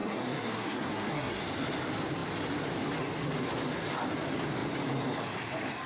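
Container freight wagons rolling past on the rails with steady wheel-on-rail noise. The noise eases off about five and a half seconds in as the last car goes by.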